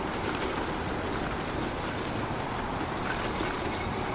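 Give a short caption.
Steady rush of wind and tyre noise from an electric bike being ridden, with a few faint clicks and rattles scattered through it.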